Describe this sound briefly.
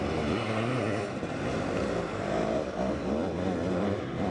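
Sidecar motocross outfits racing, their engines revving up and easing off over and over, the pitch rising and falling.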